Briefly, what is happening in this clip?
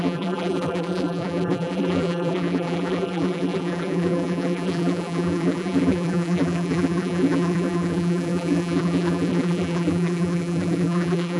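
R142 subway train pulling out of the station into the tunnel: a steady loud rumble of wheels and motors.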